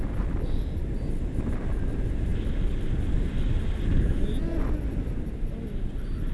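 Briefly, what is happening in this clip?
Wind buffeting the microphone of a selfie-stick camera in tandem paraglider flight, a loud, gusty rumble that rises and falls unevenly.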